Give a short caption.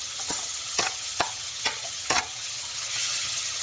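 Chopped onions sizzling in hot oil with toasted garlic in a stainless steel pot.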